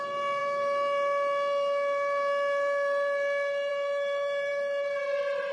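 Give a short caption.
Tornado warning siren wailing.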